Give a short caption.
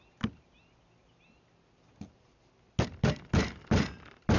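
Six sharp, hard knocks in quick succession as a shotgun primer is seated by hand into a hull resting on a soft-pine block, with a few faint clicks of handled tools before them.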